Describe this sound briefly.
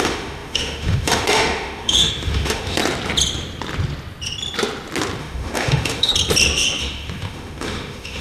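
Squash rally: the ball cracks off rackets and the court walls in an irregular run of sharp impacts, mixed with short high squeaks of court shoes on the wooden floor and the players' footfalls.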